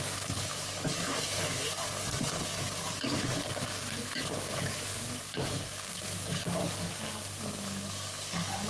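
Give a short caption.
Pork pieces frying in oil in a pot, with a steady sizzle.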